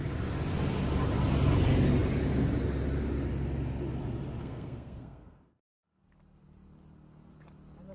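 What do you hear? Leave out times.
Road traffic on a main road: vehicles pass one after another, each swelling and fading away, over a steady low engine hum.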